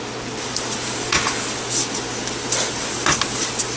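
A small wood-mounted rubber stamp tapped down onto cardstock on a work mat, stamping a border of ants one by one. Two sharp taps about two seconds apart, with a few fainter ticks between them.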